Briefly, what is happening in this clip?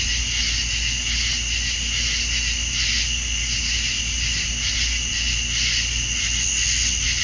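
Night chorus of crickets trilling steadily at two high pitches with a fast pulsing texture.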